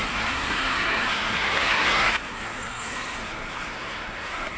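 Road traffic noise: a steady rush of passing vehicles that drops suddenly to a quieter traffic hum about two and a half seconds in.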